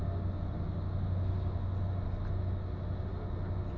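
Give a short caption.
Steady low drone of a moving coach bus, engine and tyre noise heard from inside the cabin.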